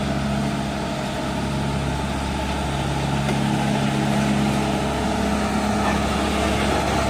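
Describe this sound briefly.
Diesel engine of a JCB tandem (double-drum) road roller running steadily as the roller drives over the road base.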